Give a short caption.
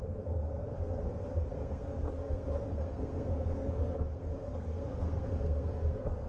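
Steady low rumble of wind buffeting a GoPro's microphone on a moving bicycle, with a steady hum of bicycle tyres rolling on pavement.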